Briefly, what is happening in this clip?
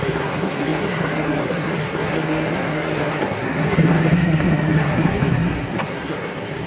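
Heavy rain falling steadily.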